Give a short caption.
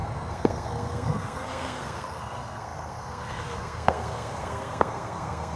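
RC helicopter flying overhead: a steady noisy drone with a faint high whine that wavers up and down as the rotor speed changes. Scattered sharp clicks pop up irregularly through it.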